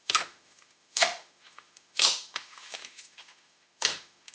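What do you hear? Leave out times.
Fingers pressing, poking and folding white slime studded with small beads.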